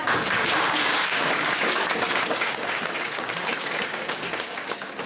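Audience applauding. It breaks out all at once and then slowly dies down.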